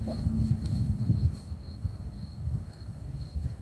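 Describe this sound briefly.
A cricket chirping.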